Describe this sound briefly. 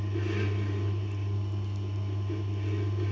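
Tormek sharpening machine's electric motor humming steadily while a steel scraper is held against its spinning leather honing wheel.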